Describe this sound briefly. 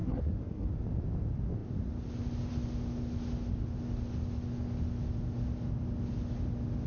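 Motorboat running at speed: the engine's steady drone under heavy wind buffeting on the microphone and the hiss of spray and churned water from the hull.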